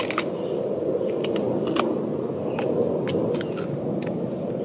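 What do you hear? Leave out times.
Biting into and chewing a large raw fruit with a firm rind.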